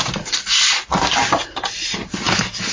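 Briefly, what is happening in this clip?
Paper and craft tools being handled on a work table: a few light knocks.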